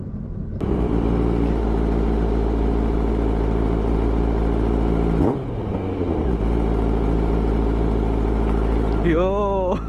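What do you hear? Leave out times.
Kawasaki Ninja 1000's inline-four engine running under way at a fairly steady pitch.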